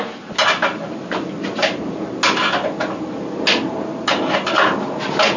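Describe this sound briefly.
Sheet-metal parts of a dust collector knocking and clicking as they are handled and fitted together: a string of irregular sharp clicks and clanks, some ringing briefly.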